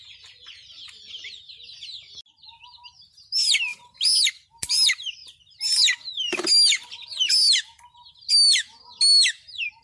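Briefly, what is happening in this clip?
Chicks cheeping in a steady high chatter.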